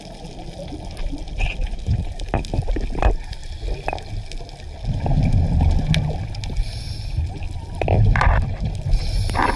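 Underwater recording on a scuba dive: gurgling and bubbling of a diver's exhaled air, with scattered sharp clicks and knocks. There are louder bursts of bubbling near the end.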